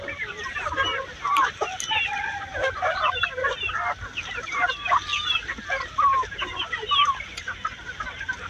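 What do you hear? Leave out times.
A flock of chickens clucking and calling continually, many short calls overlapping one another.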